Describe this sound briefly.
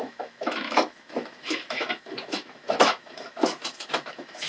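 Heavy winch power cables being handled and pushed into place in a Jeep's engine bay: irregular rustling, tapping and clicking as the cables rub and knock against the parts around them.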